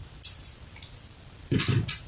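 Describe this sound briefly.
Small plastic Lego bricks being handled and pressed together.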